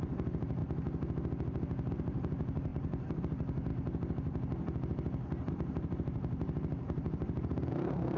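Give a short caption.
Motorcycle engine running close by, a loud steady drone.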